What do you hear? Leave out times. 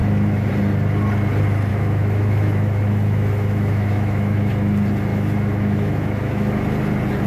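Gravely ZT XL-60 zero-turn mower's engine running steadily as the mower drives, heard from the seat as a loud, even low hum.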